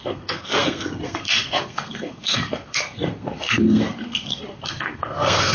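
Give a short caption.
Close-up eating sounds: chewing and lip smacking, with fingers mixing rice and chicken curry on a plate, in many irregular short clicks and smacks.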